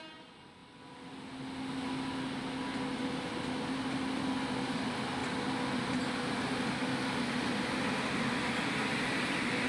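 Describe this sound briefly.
Indian Railways WAG-9 electric freight locomotive sounding two long horn blasts.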